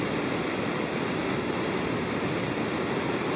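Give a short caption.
Victoria Falls on the Zambezi River: a steady rush of falling water, with a thin steady high tone running through it.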